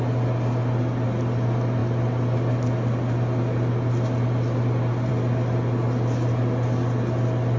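Steady low mechanical hum with a constant hiss, and a faint tick about two and a half seconds in.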